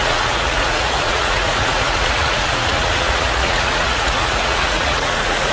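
Steady rushing of a shallow woodland stream running over stones.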